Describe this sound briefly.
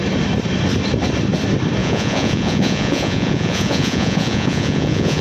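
Passenger train running along the track, heard from an open coach doorway: a steady low rumble of wheels on the rails.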